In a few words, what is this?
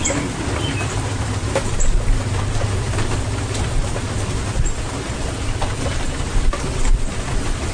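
rain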